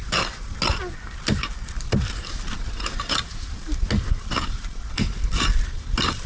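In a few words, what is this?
wood chopping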